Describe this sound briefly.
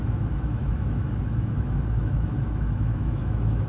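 Steady low mechanical rumble with a constant hum, like a running engine nearby.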